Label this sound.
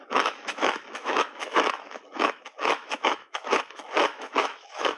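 ice chewing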